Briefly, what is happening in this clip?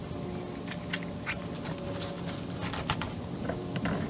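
Irregular small clicks, taps and rustles as canvas and nylon military gear, canteen pouches and covers, is handled and set down on a perforated metal picnic table, over a steady low background rumble.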